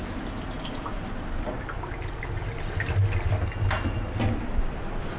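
Water poured from a glass into a pan of marinated mutton pieces: a steady splashing pour, with a few light clicks.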